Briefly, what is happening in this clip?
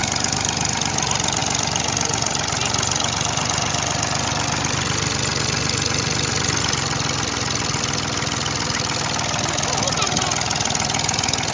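Fiat 480 Special tractor's three-cylinder diesel engine running as the tractor drives over soft sandy ground.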